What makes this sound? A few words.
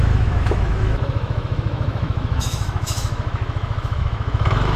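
motorcycle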